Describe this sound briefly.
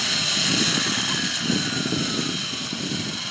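Align T-Rex 500 electric RC helicopter's motor and rotor whining steadily in flight over a low gusty rumble.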